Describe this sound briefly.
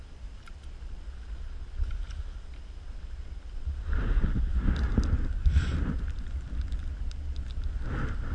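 Wind rumbling on the microphone while a perch is lifted from an ice hole and handled.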